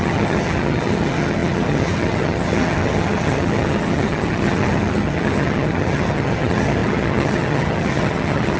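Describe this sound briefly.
Freight train cars, covered hoppers and boxcars, rolling past in a steady rumble of steel wheels on rail, with faint repeated clicking.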